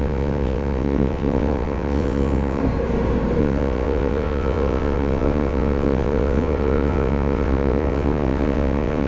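Tokyo Metro Tozai Line train with a permanent-magnet synchronous motor (PMSM) drive running between stations, heard inside the car: a steady rumble of wheels and running gear. A faint high motor whine comes in around the middle.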